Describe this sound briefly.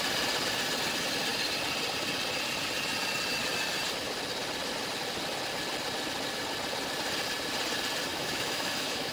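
Bandsaw cutting through a thick block of wet solid wood, shaping the curved profile of a table leg.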